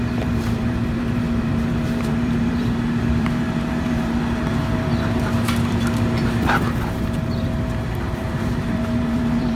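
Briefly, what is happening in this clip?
A steady machine hum with two fixed tones throughout.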